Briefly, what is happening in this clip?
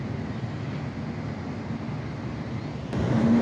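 Freightliner SD garbage truck's diesel engine, first a low steady rumble.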